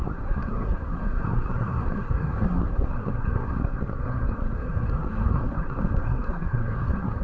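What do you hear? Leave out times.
Wind buffeting a bike-mounted camera's microphone at descending speed: a steady, dense low rumble.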